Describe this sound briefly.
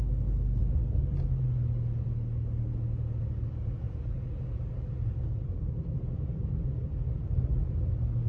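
A car driving, heard from inside the cabin: a steady low engine and road rumble.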